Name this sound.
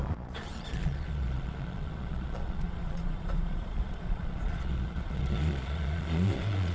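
car exhaust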